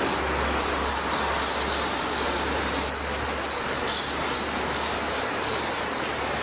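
Dry excavated sediment hissing and rattling through a large hand-held sieve as it is shaken back and forth. It makes a steady, even noise, with small birds chirping above it.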